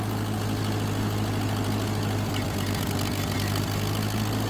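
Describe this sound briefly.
1939 Ford 9N tractor's four-cylinder flathead engine idling steadily after a cold start, heard close to its upright exhaust muffler.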